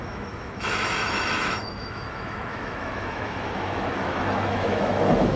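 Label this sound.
telephone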